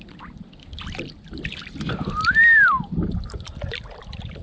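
Water sloshing and lightly splashing at the side of a kayak as a bass is held in the water by its lip to be revived before release. About halfway through, a single whistle-like tone rises and then falls in pitch.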